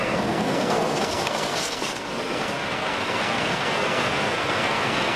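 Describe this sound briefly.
A wooden roller coaster train running along its track with a continuous loud rumble.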